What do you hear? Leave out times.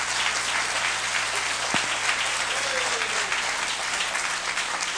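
A large audience applauding.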